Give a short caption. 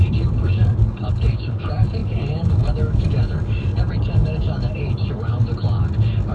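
Steady road and engine noise inside the cabin of a moving car, with a voice from the car radio underneath.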